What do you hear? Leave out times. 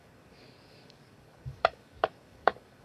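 Light clicking taps of a small plastic toy on a wooden floor.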